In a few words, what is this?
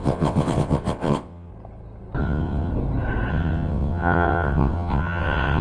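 paintball gun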